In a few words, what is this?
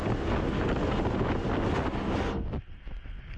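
outboard motor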